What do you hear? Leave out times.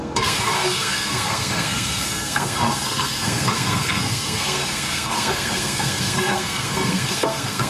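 Compressed air from an air blow gun hissing into a stump grinder's fuel tank, blowing debris back out through the fuel outlet.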